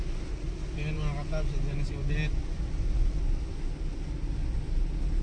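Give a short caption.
Inside a moving car in heavy rain: the steady rumble and hiss of the car running on a wet road.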